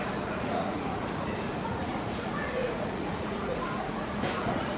Rue du Four Becard, Saint-Denis, France - Rue du Four Becard
This recording is one of a series of recording, mapping the changing soundscape around St Denis (Recorded with the on-board microphones of a Tascam DR-40).
25 May 2019